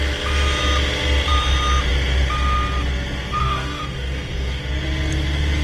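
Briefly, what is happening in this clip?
Cat 242D skid steer loader's diesel engine running while the machine is driven and works its bucket.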